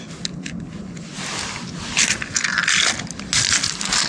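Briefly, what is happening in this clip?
A small plastic tackle box being handled.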